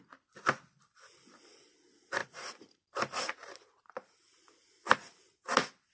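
Small Fox knife slicing through a peeled potato on a plastic cutting board: a faint, irregular series of short cuts and taps of the blade against the board.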